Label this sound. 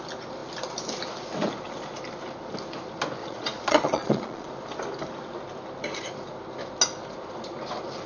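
cutlery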